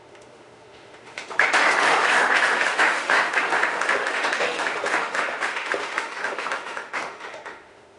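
A small audience applauding. It breaks out about a second in, is loudest at first, then thins out and dies away near the end.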